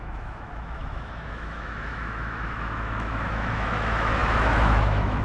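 A car driving past on the road, its tyre and engine noise swelling to a peak about four and a half seconds in, then fading.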